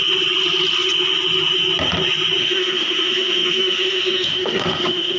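Water running from a tap into a stainless steel kitchen sink, a steady hiss with a constant hum under it, and two sharp knocks, one a little under two seconds in and one near the end.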